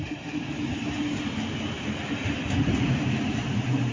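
Battery-electric locomotive rolling past close by at low speed: wheels running on the rails with a steady low hum from the locomotive, getting louder as it draws level about three seconds in. There is no diesel engine sound.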